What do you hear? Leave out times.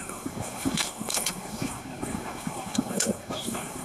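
A few faint, scattered crinkles and clicks from the plastic wrapper of a Kinder milk-slice snack being handled as it is eaten.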